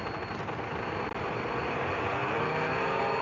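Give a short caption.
Slipway launch of a tugboat.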